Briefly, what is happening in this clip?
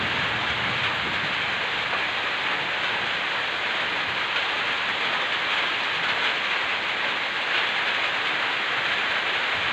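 Heavy rain falling steadily, a dense even hiss.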